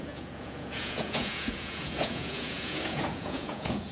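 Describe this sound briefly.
Sliding passenger doors of a Saltsjöbanan C10/C11 railcar closing.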